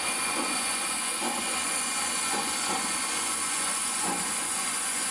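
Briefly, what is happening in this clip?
Steady hiss of steam from a 2-8-0 Consolidation steam locomotive standing under steam, with faint irregular knocks beneath it.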